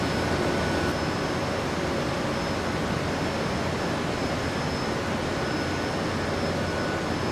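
Steady machine noise of a car assembly hall: an even rush with a few faint, steady high whines running through it.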